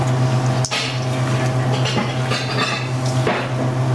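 Gloved hands squishing and turning sliced raw beef in marinade in a stainless steel mixing bowl, with wet slaps and occasional knocks against the metal bowl. A steady low hum runs underneath.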